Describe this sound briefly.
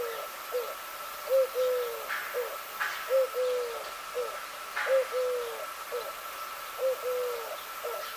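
A bird cooing in low phrases of three notes.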